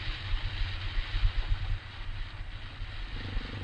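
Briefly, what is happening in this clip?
Honda CRF230F single-cylinder four-stroke dirt bike engine running while riding, with wind noise on the microphone.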